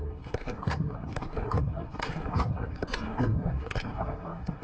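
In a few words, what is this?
canoe paddle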